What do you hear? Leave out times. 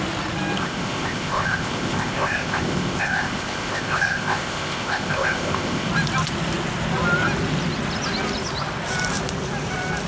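Fast river current rushing steadily past the bank, with a few sharp clicks.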